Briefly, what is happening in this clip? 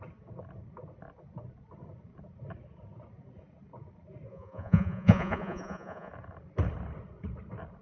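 Footsteps and shoe scuffs on a wooden squash court floor during movement drills: a steady patter of light taps.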